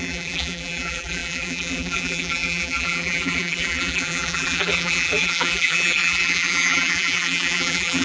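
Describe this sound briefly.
A sharp knock.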